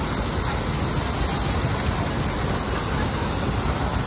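Wind buffeting the microphone: a steady rushing noise with an uneven low rumble.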